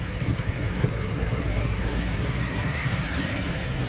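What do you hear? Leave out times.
Wind buffeting the microphone over the running and road noise of a moving vehicle, a constant low rumble with many rapid gusty thumps.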